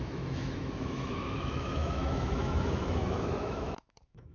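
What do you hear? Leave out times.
Washington Metro station noise: a train's electric motor whine rising steadily in pitch over a loud rumble.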